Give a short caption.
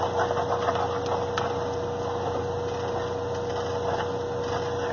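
A steady hum with faint scrapes and a few light clicks from a black plastic spoon stirring butter sauce in a stainless steel pot.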